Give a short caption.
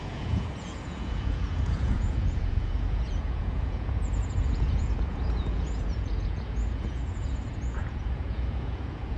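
Small birds chirping, short high calls repeated on and off, over a low, uneven rumble.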